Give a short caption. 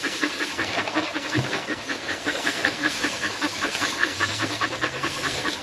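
A dog panting rapidly and steadily close by. Cattle low a few times in the background.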